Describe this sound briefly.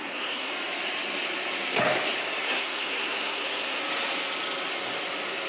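iRobot Roomba 650 robot vacuum running steadily with its motors and brushes going.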